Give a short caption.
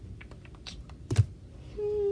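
Plastic action figures being handled and moved on a shelf: scattered small clicks and taps.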